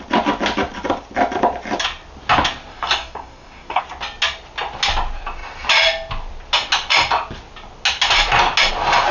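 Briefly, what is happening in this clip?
Irregular wooden knocks, scrapes and rubbing as charred pine ceiling boards are worked into place overhead by hand.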